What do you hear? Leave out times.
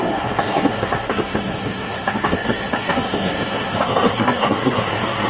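JR East E653-series electric train pulling away from a station. Its motor whine rises steadily in pitch as it accelerates.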